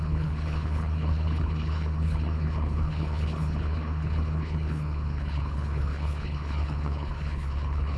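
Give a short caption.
Deutz Fahr Agrotron MK3 150 tractor's six-cylinder 7.1-litre Deutz diesel running steadily while pushing a front snowplow.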